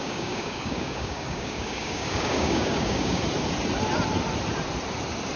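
Sea waves breaking and washing up a gravel beach, the surf growing louder a little over two seconds in.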